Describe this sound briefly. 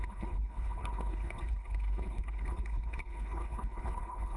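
Wind buffeting the microphone of an action camera on a mountain bike descending a dirt trail, a loud, steady rumble, mixed with the rattle of the bike and its tyres over dirt and stones.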